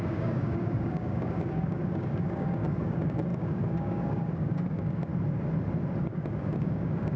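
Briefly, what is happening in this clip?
The General Electric GE90-85B turbofans of a Boeing 777, heard from inside the cabin over the wing as the airliner rolls on the ground: a steady loud rumble with a whine on top.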